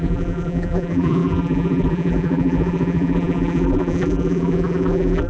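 Motorcycle engine running as the bike rides along a sandy dirt track. It picks up revs about a second in and eases off briefly near the end.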